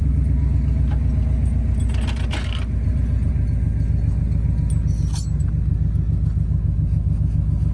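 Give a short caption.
Truck engine idling steadily with an even pulse.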